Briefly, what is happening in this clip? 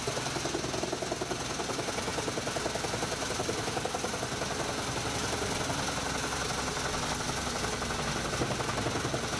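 Pezzolato PTH 500 tractor-driven wood chipper chewing through eucalyptus branches and small trunks, with the Fiat 140-90 tractor's diesel engine working steadily under load.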